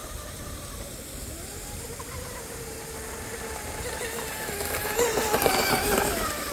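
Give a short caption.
Electric RC hydroplane with a Leopard 4082 1600kv brushless motor running laps near full throttle.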